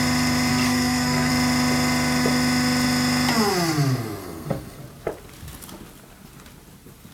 Jamieson & Smith, Shetland Islands, UK - Oliver Henry talking about the way wool should be presented to the wool grader, and wool being baled by the enormous baling machine
This is Oliver Henry (a wool sorter for 46 years) showing me some of the wool that has been sent in for sorting and grading. We are in the wool shed at Jamieson & Smith, surrounded by huge bags filled with fleeces fresh from the crofts; bales of sorted wool, ready to be taken for scouring and spinning; and the 1970s baling, which compresses roughly 300kg of wool into each big bale. Oliver is talking about how the wool should be presented when it is given in to the wool brokers for grading and sorting, and we are looking at some fleeces which have been sent in all in a jumble. Shetland sheep have quite varied fleeces, and you might have very fine wool in one part of the fleece but rougher wool in another; the rougher stuff gets graded in a certain way and mixed with other wool of a similar grade, to make carpets and suchlike. The softer stuff gets graded differently, and mixed with other wool of a similar high quality.
6 August 2013